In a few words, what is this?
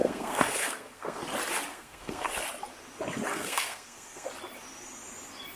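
water splash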